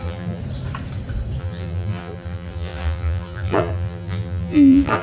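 A steady, high-pitched insect drone runs throughout. Near the end come a couple of sharp clinks of spoons against ceramic bowls.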